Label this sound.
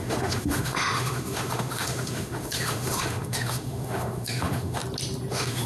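chewing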